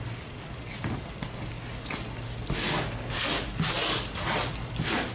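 Hands kneading a ball of marshmallow fondant on a powdered-sugar-dusted silicone mat: a run of six rubbing strokes, about two a second, starting a little before the middle.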